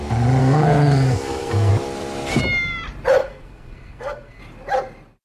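A cat gives a long, low meow that rises and then falls, followed by a short second meow. After that comes a bright ringing tone and three soft short notes.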